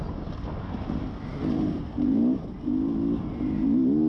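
Beta enduro motorcycle engine revving hard in repeated bursts, its pitch climbing and dropping as the throttle is opened and closed.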